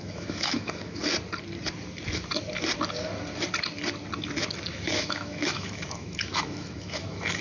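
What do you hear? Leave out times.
Biting and chewing crisp Korean oriental melon (chamoe): irregular crunches throughout.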